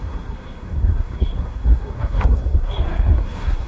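Low, gusty rumble of wind buffeting the microphone, with a few short high chirps scattered through it.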